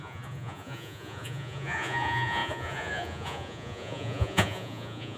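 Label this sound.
rooster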